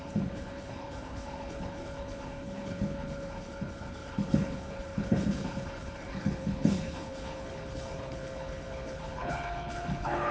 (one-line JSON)
{"title": "lisbon, jardim da estrela - soundcheck, church bells", "date": "2010-07-03 20:00:00", "description": "soundcheck for concert by radio zero, nearby churchbells at 8pm", "latitude": "38.71", "longitude": "-9.16", "altitude": "83", "timezone": "Europe/Lisbon"}